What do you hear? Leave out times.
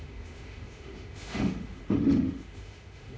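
White melamine-faced particleboard cabinet panels being handled and pressed together during assembly: a few dull wooden bumps and scrapes.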